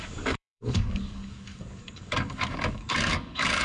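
A few clicks and knocks of tools on a rusty truck suspension, then a DeWalt cordless impact wrench runs in short bursts and, near the end, hammers steadily on the seized upper nut of a shock absorber.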